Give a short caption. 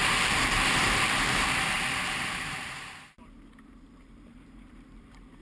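Sea-Doo RXT 260iS jet ski running at speed, a loud steady rush of engine and water.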